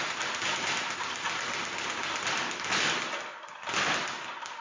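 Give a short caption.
Speed bag punched against a wooden rebound platform in a fast, continuous rattle of hits.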